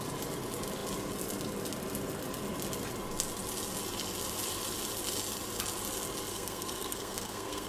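Lamb breast searing in a little oil in a hot frying pan: a steady sizzle as the fatty meat browns and renders its fat, with a couple of faint ticks.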